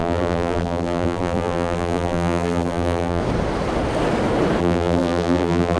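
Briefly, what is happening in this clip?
Waves washing and breaking against a rock jetty, with wind buffeting the microphone.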